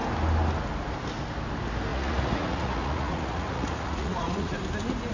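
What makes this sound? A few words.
city ambience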